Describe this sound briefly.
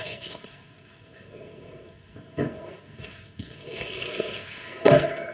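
Cardstock photo cards rustling and sliding against paper as one is drawn out of a scrapbook pocket and slid back in.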